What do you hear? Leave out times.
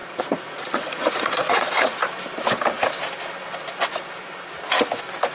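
Hands working in a car's engine bay: irregular clicks, knocks and rattles of hard plastic parts as the air cleaner housing is lifted off and handled, coming in several short clusters.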